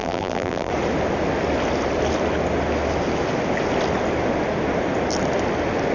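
A swollen, muddy river's current rushing steadily past the bank. A couple of faint high clicks come about five seconds in.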